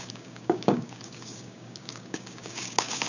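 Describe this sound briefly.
Package wrapping being opened by hand: irregular crinkling, rustling and tearing, with sharp snaps and short pauses.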